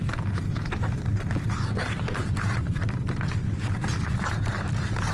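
Poster-board flower petals being curled around a marker by hand: soft paper rustling with scattered small clicks and creaks.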